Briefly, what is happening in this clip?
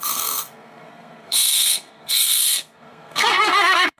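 Aerosol body spray can sprayed in four short hissing bursts.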